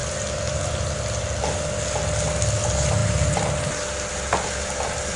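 Sliced onions and garlic cloves frying in oil in a pan, a steady, gentle sizzle over a low rumble, with a couple of light clicks in the second half.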